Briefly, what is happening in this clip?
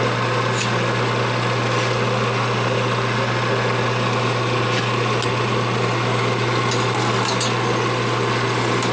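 A steady low machine hum from a running shop motor, with a few short metal clicks and taps as a dial bore gauge is worked into the two-stroke motorcycle cylinder to measure the freshly honed bore.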